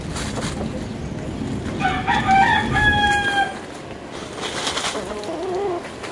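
Rooster crowing once, about one and a half seconds in: a call of nearly two seconds that ends on a held note. A softer, wavering call follows near the end.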